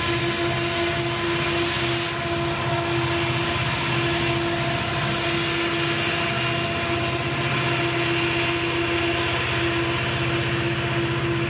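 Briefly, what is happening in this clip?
Helper diesel-electric locomotives working hard upgrade on a heavy coal train, passing close by.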